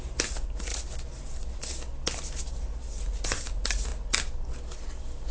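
A deck of oracle cards being shuffled by hand: short, irregular swishes and taps of card stock sliding against card stock.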